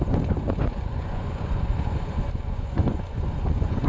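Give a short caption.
Wind rumbling on the microphone of a moving bicycle, with the faint steady whine of a friction-drive SK3 5065 electric motor under VESC control pushing the bike along, and scattered light ticks from the road.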